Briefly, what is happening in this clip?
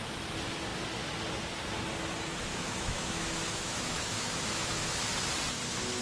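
Waterfall pouring.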